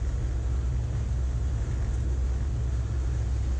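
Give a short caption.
Steady low rumble inside a locomotive cab running along the line: wheels on the rails and the cab's own running noise.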